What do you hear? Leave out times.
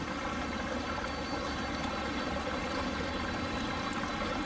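Boeing 767-300ER's twin GE CF6-80C2 turbofans running at taxi power: a steady jet whine over a rushing hiss.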